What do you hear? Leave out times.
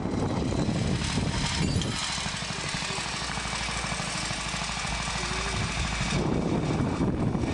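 The JAP petrol engine of a 1947 Clifford MK1 walking tractor, running steadily under load while ploughing, with a rapid, even chatter of firing strokes.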